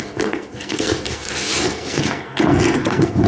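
Plastic packaging and card of a cross-stitch kit rustling and crinkling as it is handled and the printed picture is slid out, a string of small crackles and scrapes that grows louder near the end.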